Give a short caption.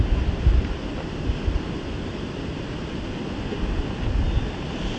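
Wind buffeting the camera's microphone in irregular low rumbling gusts, the "horrible noises" of wind in the microphone.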